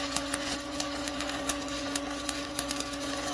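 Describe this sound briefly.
Stick (shielded metal arc) welding.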